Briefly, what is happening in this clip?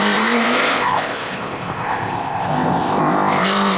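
Nissan 200SX race car driven hard through a cone slalom, its engine revving up and down over and over. Tyres squeal in the turns.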